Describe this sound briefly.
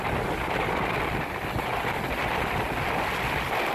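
Heavy surf churned up by a typhoon, breaking and washing over a rocky, pebbly shore in a continuous wash.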